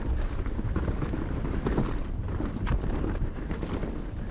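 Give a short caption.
Commencal Meta SX V4 enduro mountain bike descending a dirt and leaf-covered singletrack at speed: continuous wind rush over the chest-mounted GoPro and tyre roar on the dirt, with frequent rattles and knocks as the bike clatters over bumps.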